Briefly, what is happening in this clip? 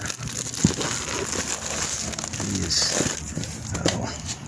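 Plastic wrapping crinkling and rustling as shrink-wrapped packages are handled in a cardboard box, with a few sharp knocks.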